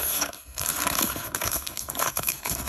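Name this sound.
card pack wrapper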